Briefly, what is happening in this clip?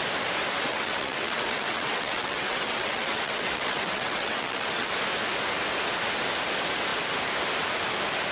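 Heavy rain pouring steadily onto a garden of broad banana and cassava leaves, an even rushing hiss with no thunder claps.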